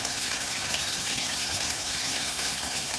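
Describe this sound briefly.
Bone-in beef short ribs (kalbi) deep-frying in hot oil in a copper pot: a steady, dense sizzle with fine crackling.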